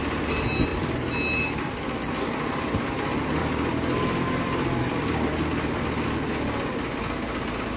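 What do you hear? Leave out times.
Forklift engine running under load.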